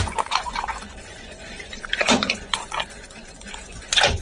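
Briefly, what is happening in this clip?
Mussels in their shells lifted one at a time from a metal bowl of water and set into a paella pan.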